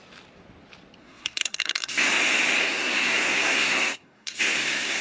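Aerosol spray-paint can spraying black paint in two long hissing bursts with a short break between them, after a quick run of clicks.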